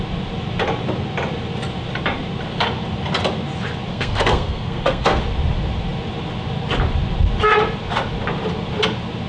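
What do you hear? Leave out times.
Truck grille being handled and fitted into the front of the truck: scattered clicks, knocks and light rattles as it is set against the core support, over a steady background hum.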